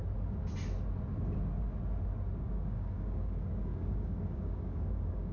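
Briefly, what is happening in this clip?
Siemens Desiro ML electric multiple unit running along the line, a steady low rumble of the train under way.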